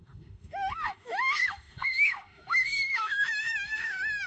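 A young child screaming: four high-pitched shrieks that bend up and down in pitch, the last one held for nearly two seconds.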